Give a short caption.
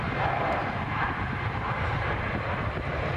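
Jet airliner's engines running at high power as it rolls along the runway: a loud, steady roar with a deep rumble underneath.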